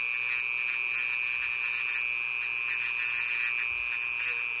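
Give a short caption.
Dremel rotary tool running on a low speed setting with a steady high whine. Its sanding drum grinds in short scraping touches on a plastic puzzle piece, taking down the bump that serves as the click mechanism.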